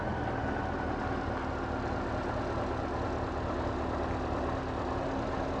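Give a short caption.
Scania 140 Super's 14-litre turbocharged V8 diesel running steadily at idle.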